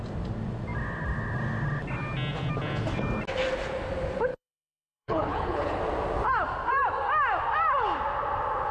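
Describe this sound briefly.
Bicycle riding down the curved concrete ramps of a multi-storey car park: a steady rolling and wind rumble that echoes off the walls.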